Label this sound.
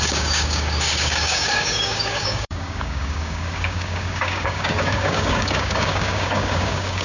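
diesel engine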